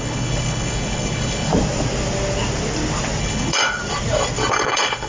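Butter sizzling steadily in a frying pan around two frying oatmeal pancakes, with a sharp knock near three and a half seconds in and a brief clatter about a second later.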